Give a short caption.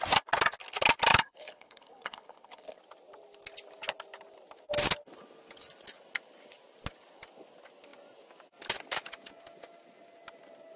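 Hands and tools working a coolant hose and its retaining clip into place in a truck's engine bay: scattered clicks, light knocks and scrapes of plastic and metal.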